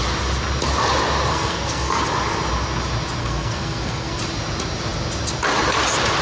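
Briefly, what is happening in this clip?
Tennis ball struck by rackets and bouncing on an indoor hard court.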